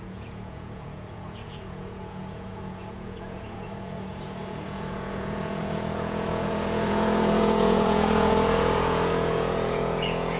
Fuxing Rd., Liuqiu Township - Birds singing
Birds singing, Chicken sounds, Traffic Sound
Zoom H2n MS+XY